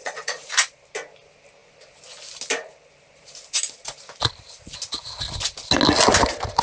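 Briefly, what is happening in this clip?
Hand work on a steel drywall frame: scattered clicks, knocks and light metal rattles from galvanized metal profiles and hand tools being handled.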